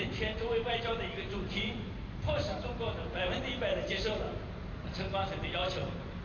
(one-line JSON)
{"title": "National Chiang Kai-shek Memorial Hall, Taipei - speech", "date": "2012-06-04 19:22:00", "description": "Commemorate the Tiananmen Incident., Sony PCM D50 + Soundman OKM II", "latitude": "25.04", "longitude": "121.52", "altitude": "8", "timezone": "Asia/Taipei"}